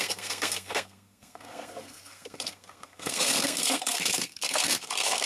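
Diecast metal toy cars clinking and rattling against one another and a plastic box as a hand rummages through them. A few scattered clicks at first, then a dense, continuous clatter from about three seconds in.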